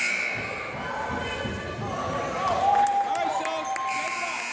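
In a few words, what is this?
buzzer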